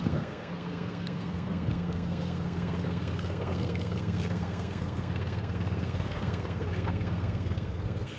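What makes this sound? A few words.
engine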